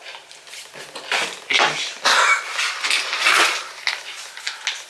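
Food products and packaging being handled in a cardboard box: irregular rustles and light knocks as items are moved and a packet is pulled out.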